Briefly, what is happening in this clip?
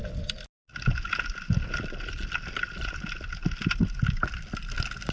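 Underwater sound picked up through a diver's camera housing: a low wash of moving water with scattered sharp clicks and crackles, and a faint steady high whine.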